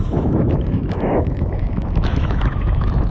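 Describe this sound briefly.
Mountain bike ridden fast down a wet, muddy trail: wind buffeting the helmet-camera microphone over the hiss and splash of tyres through mud and water, with frequent short clacks and knocks from the bike over rough ground.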